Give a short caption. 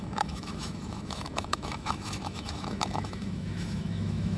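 A thin plastic Snapfold folding cup being bent and snapped into shape by hand: light crinkling with several sharp snaps of the plastic.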